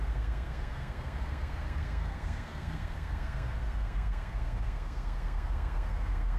all the mornings of the ... - aug 25 2013 sunday 09.34
Maribor, Slovenia, 25 August 2013